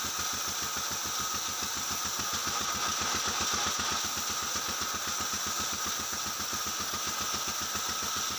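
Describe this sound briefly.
Vertical band saw mill running steadily as it rips a long wooden plank lengthwise: an even, rapidly pulsing machine drone with a steady high whine over it.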